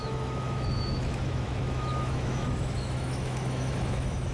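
Heavy diesel engines of a truck and modular transporter moving an oversize load at walking pace: a loud, steady deep drone. Short high tones come and go over it.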